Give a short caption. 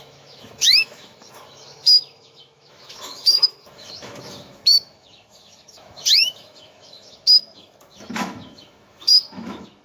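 Female canary giving its mating call.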